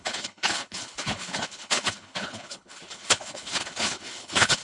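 Irregular rustling, scraping and light knocks of things being handled, with a louder cluster of knocks near the end.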